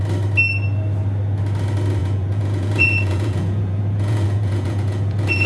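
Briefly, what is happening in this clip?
OTIS passenger elevator car travelling upward with a steady hum.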